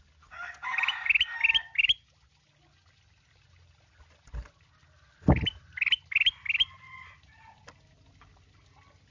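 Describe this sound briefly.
Ruby-throated bulbul (kutilang emas) singing.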